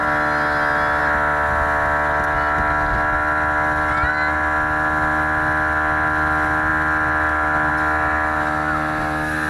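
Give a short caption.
Motorboat engine running at speed.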